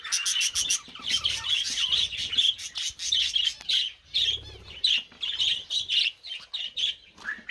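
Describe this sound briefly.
A flock of small aviary birds chirping and chattering almost without pause.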